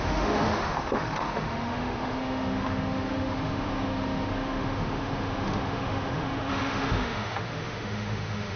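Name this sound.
car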